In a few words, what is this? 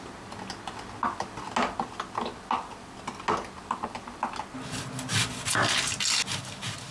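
knife chopping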